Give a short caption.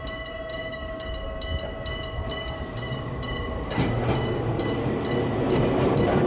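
Old electric-bell level crossing warning bell ringing steadily in rapid, even strokes.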